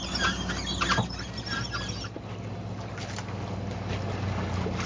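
A boat's engine running with a steady low drone, under wind and water noise. There are scattered clicks and rustles in the first two seconds.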